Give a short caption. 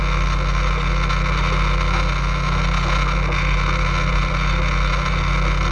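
Motorboat engine running steadily under way, a constant low drone that holds the same pitch throughout.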